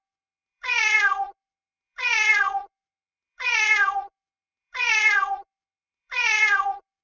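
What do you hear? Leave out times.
Recorded domestic cat meows played back on a loop from a cat-sound app.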